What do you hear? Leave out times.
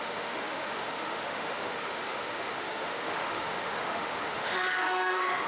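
Vehicle horns honking as warning at a blind corner.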